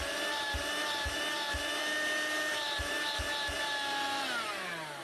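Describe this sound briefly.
A 1990s Dirt Devil Handy Zip corded hand vacuum is switched on and its motor runs with a steady whine. The hose is fitted directly to the impeller inlet and the brush-bar belt is removed.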